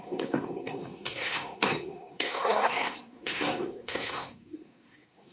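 Spatula scraping and stirring mashed-potato filling in a frying pan: several short scraping strokes about a second apart, thinning out near the end.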